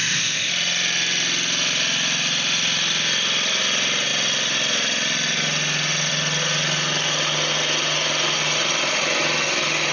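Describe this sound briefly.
Wood lathe running while a gouge cuts into the inside of a spinning sycamore bowl blank.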